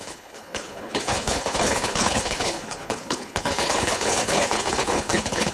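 Fireworks going off in rapid succession: a dense string of bangs and crackles that builds up about half a second in and keeps going.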